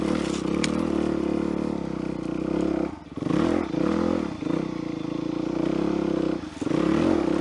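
Suzuki DR-Z400SM's single-cylinder four-stroke engine pulling the bike along under throttle, with the throttle rolled off and opened again twice, about two and a half seconds in and near the end, so the revs dip and climb.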